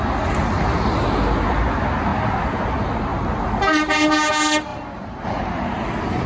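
A truck horn sounding a burst of quick toots lasting about a second, some four seconds in, over the steady rumble of passing vehicles.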